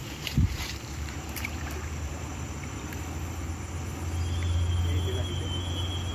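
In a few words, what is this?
fish splashing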